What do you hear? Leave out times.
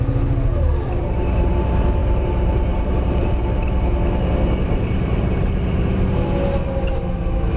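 Flyer D40-LF diesel transit bus heard from inside the cabin while driving: a steady low engine drone with whining drivetrain tones that rise and fall as the bus speeds up and changes gear.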